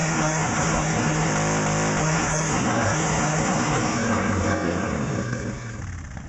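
Cruiser motorcycle engine revved hard and held at high revs for about four and a half seconds, very loud. The revs then fall away and it settles back to idle.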